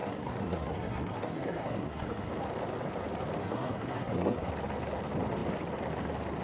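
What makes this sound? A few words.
wind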